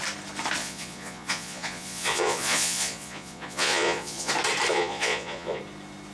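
Plastic bag rustling as powder is tipped into a plastic tub on kitchen scales, with a few light knocks and clatters of the tub and bag, the loudest about two and three and a half seconds in.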